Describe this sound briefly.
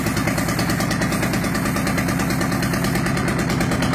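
HMT 5911 tractor's diesel engine running with a steady, rapid pulsing note.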